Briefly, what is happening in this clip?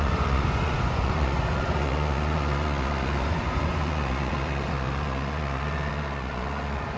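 Tractor diesel engine running while the tractor drives about.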